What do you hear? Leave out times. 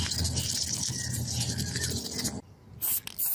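Wet sanding: sandpaper scrubbing a sword guard under water.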